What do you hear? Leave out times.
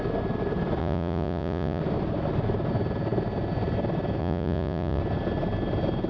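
Helicopter engine and rotor running steadily, heard from inside the cabin: a dense rumble with a steady high whine over it.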